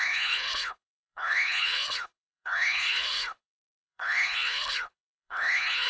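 An animal call, played as the armadillo's sound: six near-identical whiny cries of about a second each, every one rising and then falling in pitch, with short silent gaps between them.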